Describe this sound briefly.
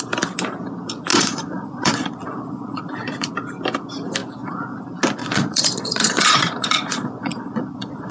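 LEGO plastic bricks and baseplate being handled: irregular sharp plastic clicks and clatters as bricks are pressed on and the stand is picked up and moved, over a faint steady low hum.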